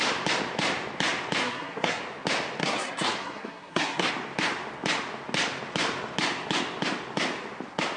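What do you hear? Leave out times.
Fireworks display.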